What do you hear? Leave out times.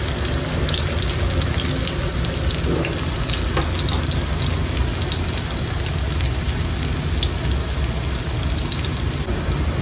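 Sweet potato leaf, tofu and egg fritters frying in shallow oil in a pan.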